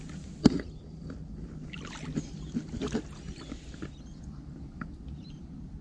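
Shallow lake water splashing and swirling as a released bream kicks away from the shallows, in a run of short splashes between about one and a half and four seconds in. A single sharp knock about half a second in is the loudest sound, over a steady low background rumble.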